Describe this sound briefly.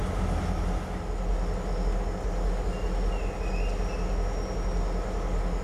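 A freight train moving slowly, with a diesel locomotive's engine running in a steady low hum.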